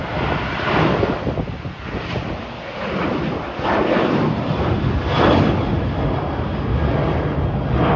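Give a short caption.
Airliner engines at high power: a loud, rumbling roar that swells and eases in several surges.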